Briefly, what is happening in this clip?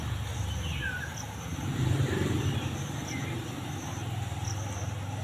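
Garden ambience: a steady high insect trill, like crickets, with scattered short bird chirps.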